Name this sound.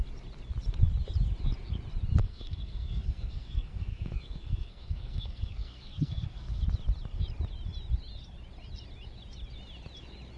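animal chorus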